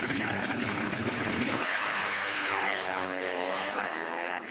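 Drag-racing motorcycle engines revving hard at the start line. About two seconds in, one bike launches and accelerates away, its engine note climbing and changing pitch as it pulls away.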